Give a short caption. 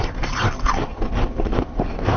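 Soft freezer frost crunching and squeaking as it is squeezed in the fingers and eaten: a dense run of fine crackles.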